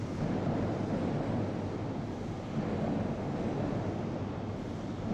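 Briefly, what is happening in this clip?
HST (InterCity 125) train at a platform, its diesel power cars and running gear giving a loud, steady rumble.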